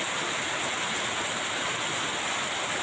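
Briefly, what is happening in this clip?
Loud, steady rushing of a cold lahar, a muddy flood of volcanic ash and debris pouring down a river channel.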